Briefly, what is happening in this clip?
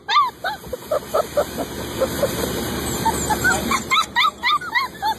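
Puppies yelping and whining: many short, high-pitched yips in quick overlapping runs.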